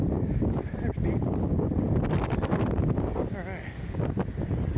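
Wind buffeting the phone's microphone, a steady low rumble, with a voice heard faintly in it a couple of times.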